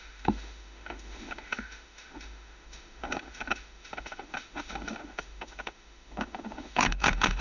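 Light scuffs and knocks of a player moving, then near the end a rapid string of loud shots, about seven a second, from a KWA MAC-11 gas blowback airsoft submachine gun.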